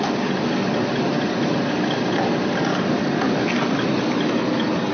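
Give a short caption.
A steady low mechanical hum, with a few short scratches and light knocks as kittens climb and scramble on a carpeted cat tree.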